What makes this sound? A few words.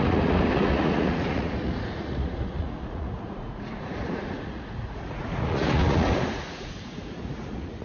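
ocean waves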